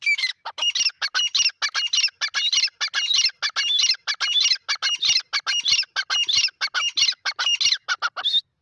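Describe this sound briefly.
Grey francolin calling.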